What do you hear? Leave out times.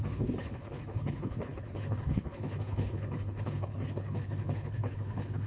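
Maytag Heritage top-loading washing machine running, a steady low motor hum with a few louder bursts.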